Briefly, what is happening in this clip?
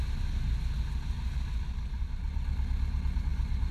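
Piper PA-18 Super Cub's piston engine and propeller running at low taxi power.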